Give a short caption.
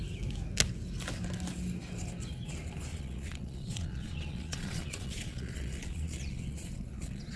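Hand weeding tool scraping and picking at dry soil among onion plants. Faint scattered clicks and scrapes.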